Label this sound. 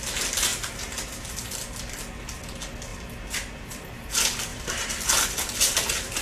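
foil wrapper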